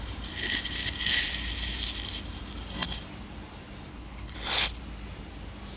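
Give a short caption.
Dry chocolate rice cereal rustling and rattling as a metal spoon scoops it against a ceramic bowl, heard played backwards.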